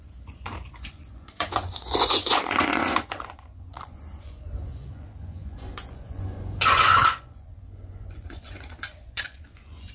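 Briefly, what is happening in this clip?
Plastic toy food pieces being handled and taken apart over a wooden table, clicking and clattering. Several longer rasping bursts come as pieces are pulled apart or rubbed together.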